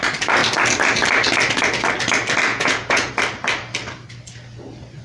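Small audience applauding with hand claps, thinning out and dying away about four seconds in.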